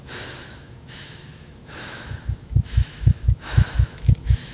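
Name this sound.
heartbeat sound effect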